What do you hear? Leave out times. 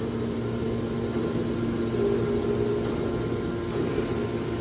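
Electric motor and hydraulic pump of a scrap metal baler's power unit running with a steady hum. The noise swells louder a few times.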